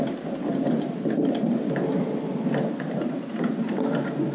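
Small handling noises of a plastic twist-on wire connector being screwed onto twisted wire leads: faint rustling with scattered small clicks, and a sharper click near the end.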